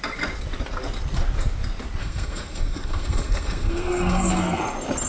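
A cow moos once about four seconds in, a single call of about a second, over a low rumble and a few light knocks.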